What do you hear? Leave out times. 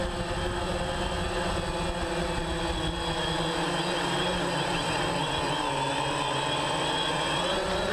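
DJI Phantom quadcopter's electric motors and propellers whining steadily, heard close up from the drone's own onboard camera, over a low rushing noise.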